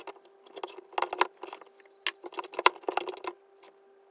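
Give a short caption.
Wire whisk beating pancake batter in a stainless steel bowl: rapid clicking and scraping of the wires against the metal, with the bowl ringing a steady tone underneath.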